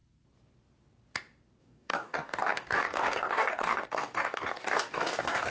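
A small group applauding: a single clap after a short hush, then about half a second later many hands clapping together.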